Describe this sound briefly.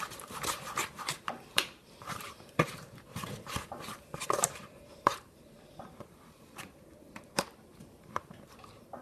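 Plastic spoon stirring glue into slime in a paper bowl.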